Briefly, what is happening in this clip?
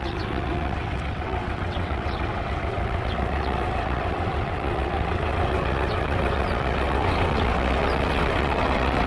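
Farm tractor engine running as the tractor drives closer, growing steadily louder.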